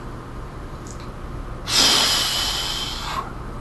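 A person's breath close to the microphone: one long exhale about one and a half seconds in that fades away, over quiet room tone.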